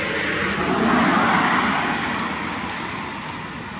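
A road vehicle passing by: a broad rushing noise that swells to a peak about a second in and then fades away.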